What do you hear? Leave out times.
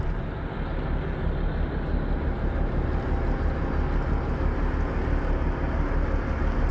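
River passenger ferry's engine running steadily, a low drone with a steady hum beneath it.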